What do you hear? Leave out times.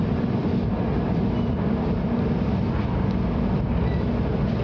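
Passenger train running along the track, heard from an open coach doorway: a steady loud rumble of wheels on rail, with a few faint clicks.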